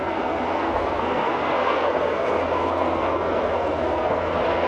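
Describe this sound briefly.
Sikorsky S-92 helicopter flying low.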